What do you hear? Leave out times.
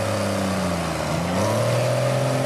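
Engine of a lifted Chevrolet mud truck on tractor tires, running loud and held at high, steady revs as it churns through deep mud.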